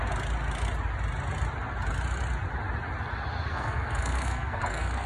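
A 1999 Arctic Cat 300 ATV's single-cylinder engine running unevenly as the ATV is ridden through the mud.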